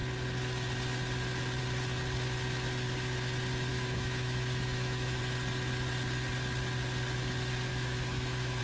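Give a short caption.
Boat's outboard motor running steadily under way.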